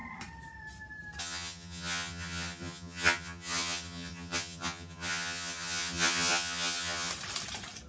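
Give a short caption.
Plastic wrapping and bagged clothes crinkling and rustling in quick, irregular bursts as garments are pulled from a shipping box and unwrapped.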